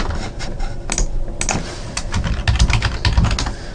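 Computer keyboard being typed on, a quick, irregular run of keystrokes.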